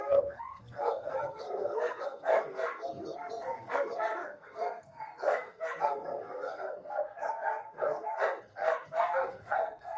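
Many dogs barking in shelter kennels, the barks overlapping with hardly a pause.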